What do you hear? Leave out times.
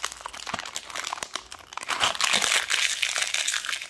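Oreo biscuit pack's plastic wrapper crinkling and tearing as it is opened and worked by hand, in long stretches.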